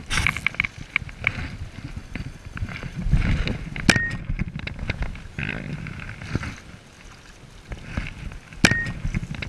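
Water splashing and sloshing as a hooked brown trout is fought close in, with rattling handling noise and two sharp clicks about five seconds apart.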